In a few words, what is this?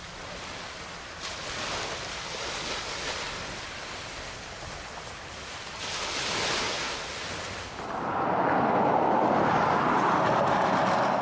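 water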